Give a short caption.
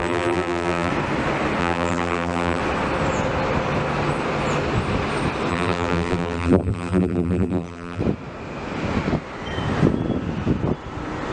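Metro-North M8 electric multiple-unit train pulling into the station.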